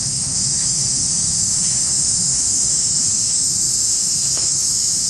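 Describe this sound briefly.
Steady high-pitched insect chorus, crickets or cicadas, shrilling without a break. A low steady hum sits beneath it.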